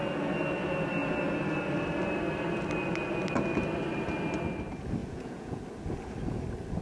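A boat motor's steady whine, falling slightly in pitch, cuts off about four and a half seconds in. A few sharp clicks come just before it stops. Wind on the microphone and water slapping the hull follow.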